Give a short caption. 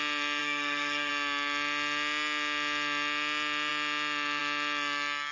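RYTM 2.5 cc model diesel engine running flat out on a test stand with a steady, high-pitched buzz.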